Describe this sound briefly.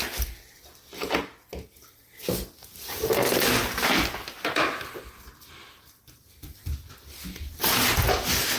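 Irregular knocks, clatter and scraping from a white cabinet's panels and loose metal hinges being handled, coming in short bursts with brief quiet gaps.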